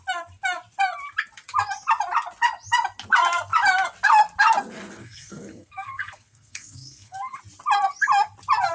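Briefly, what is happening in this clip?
A flock of poultry calling in fast, overlapping runs of short cries.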